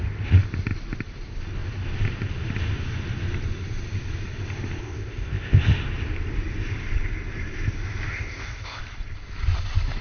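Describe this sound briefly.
Skis sliding and scraping over snow during a fast run, with wind rushing over the camera microphone.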